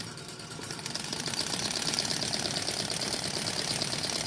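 Small hot-air Stirling engine of a model helicopter, warmed by an alcohol burner, catching and running on its own after being flicked over by hand. It gives a fast, even clicking clatter that grows louder about a second in, then runs steadily.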